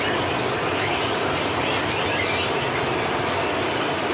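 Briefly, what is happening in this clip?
Steady din of many caged songbirds chirping and singing at once, a dense, even chorus.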